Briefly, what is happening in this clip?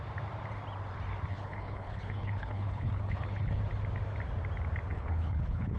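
Wetland outdoor ambience.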